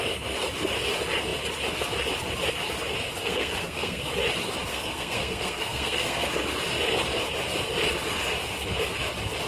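Steady rushing noise with faint, irregular crackles scattered through it.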